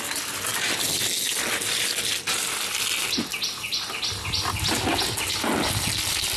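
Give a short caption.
Rustling and crinkling of a plastic sheet and plant leaves being handled, with a few soft knocks.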